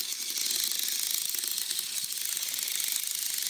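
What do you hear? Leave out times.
Two battery-powered toy train engines pushing nose to nose on plastic track, their small electric motors and plastic gears whirring and rattling steadily.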